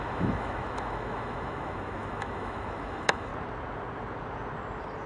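Class 158 diesel multiple unit running slowly on the approach, a steady low rumble, with a single sharp click about three seconds in.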